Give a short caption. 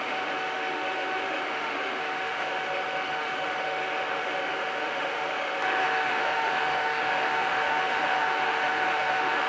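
Kingston HL4000 engine lathe running steadily with a whine of several held tones.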